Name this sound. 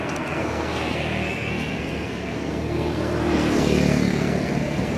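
vehicle engine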